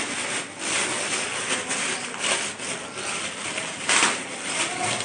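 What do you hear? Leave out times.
Clear plastic wrapping crinkling and rustling as it is pulled and torn off a small speaker, in irregular crackly bursts.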